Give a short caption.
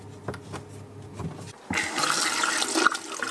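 Water rushing from a pull-out spray-head tap into a stainless steel sink.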